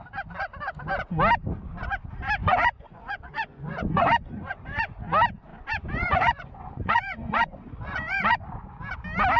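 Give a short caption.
Geese honking.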